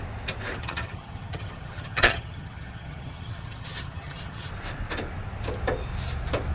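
Scattered small clicks and taps of a screwdriver and loose screws being handled while backing out headlight trim screws, the sharpest click about two seconds in. A low steady hum runs underneath.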